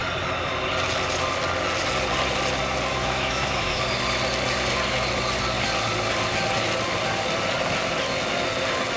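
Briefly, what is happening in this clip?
Small battery-powered DC motor of a homemade cardboard-and-bottle vacuum cleaner running steadily, its fan drawing air through the hose as it sucks up bits of polystyrene.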